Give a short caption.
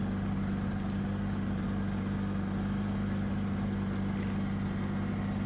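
A 9.9 hp Yamaha Enduro outboard motor running steadily at cruising speed, a constant low hum with water rushing past the hull.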